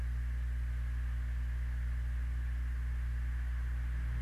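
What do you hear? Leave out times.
A steady low electrical hum with a faint hiss over it, unchanging throughout.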